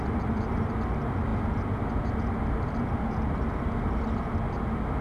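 Steady background noise with a faint, constant low hum and no other events: the room tone of the hall.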